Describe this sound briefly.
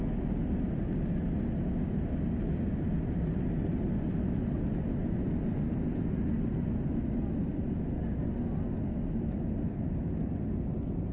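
Airliner jet engines at takeoff thrust, heard from inside the passenger cabin: a steady, loud rumble through the takeoff roll, lift-off and climb.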